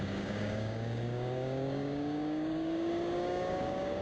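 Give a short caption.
Sportbike engine accelerating.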